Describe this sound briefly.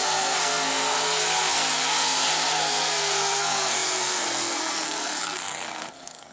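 A 1967 Ford F-350 pull truck's engine running hard at full throttle as it drags a weight-transfer sled; its pitch slowly falls as the sled loads it down.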